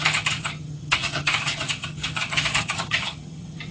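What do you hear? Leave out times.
Typing on a computer keyboard in several bursts of quick keystrokes, with short pauses between them.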